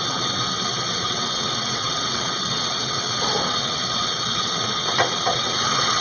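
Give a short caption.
Gas stove burner flame hissing steadily under an ear of corn as it roasts.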